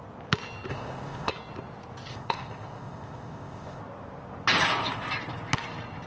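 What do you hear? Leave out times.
Basketball bouncing on an outdoor court.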